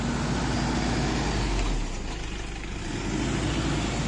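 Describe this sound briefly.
Toyota Fortuner engine revving hard under load as the SUV attempts an off-road climb.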